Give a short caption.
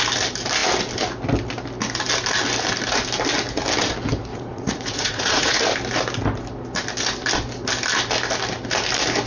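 Plastic wrappers of trading card packs crinkling and tearing as they are opened by hand, in irregular bursts of rustling, with the cards handled between them.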